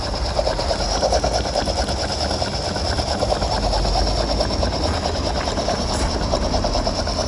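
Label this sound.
model steam locomotive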